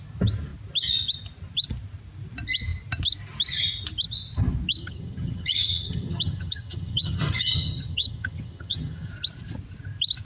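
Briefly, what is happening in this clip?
Newly hatched chicks peeping.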